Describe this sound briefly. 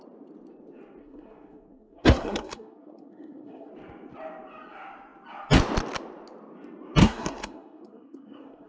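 Hunting dogs baying in chorus on a snowshoe hare's track.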